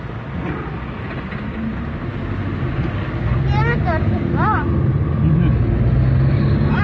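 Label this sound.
car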